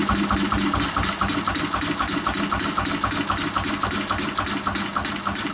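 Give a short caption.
Single-cylinder four-stroke model diesel engine on kerosene running under load with a rapid, even beat. With late injection timing set, it runs without knocking.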